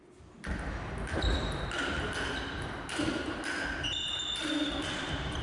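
Table tennis rally in a large hall: a celluloid ball clicks off bats and table again and again, with crowd voices. The hall grows much louder about half a second in.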